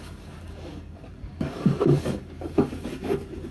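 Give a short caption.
Hands handling a wooden pen box on a tabletop: scattered sharp knocks as it is set down and shifted.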